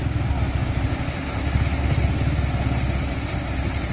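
Heavy trucks' engines idling in a steady low drone, with a motorcycle engine running close by.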